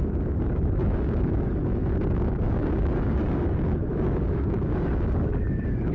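Steady wind rushing over a helmet camera's microphone as a mountain bike speeds downhill, mixed with the rumble of its tyres on the paved street. Loud and unbroken.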